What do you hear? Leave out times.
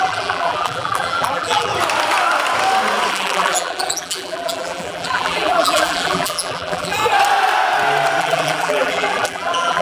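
Live court sound of a basketball game in an echoing gym: the ball bouncing on the hardwood floor as sharp knocks, under indistinct voices and shouts.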